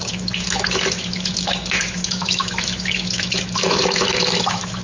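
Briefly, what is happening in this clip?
Hands sloshing and rubbing raw chicken hearts in a basin of water in a kitchen sink, with small splashes.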